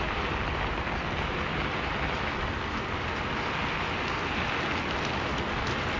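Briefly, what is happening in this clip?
Steady rain, an even hiss with scattered faint drop ticks.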